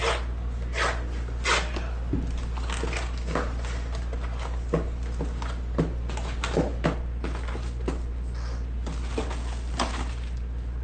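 Cardboard card boxes and foil-wrapped packs being handled: an irregular series of light knocks, taps and rustles as mini-boxes are pulled from their tray and set down, the sharpest knock about six and a half seconds in. A steady low hum runs underneath.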